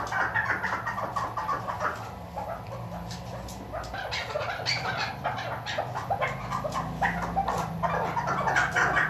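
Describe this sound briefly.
Female chukar partridge calling: a fast, unbroken series of repeated chuck notes.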